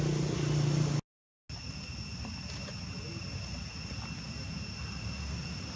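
Outdoor ambience: a steady low motor-like hum for about a second and a half, cut off abruptly. After a brief silence comes a steady high-pitched whine over a faint low rumble.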